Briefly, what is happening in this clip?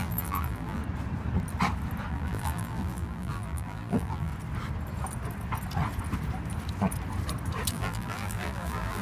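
Two dogs play-fighting: panting and dog vocal noises, with many short scuffs and clicks scattered through.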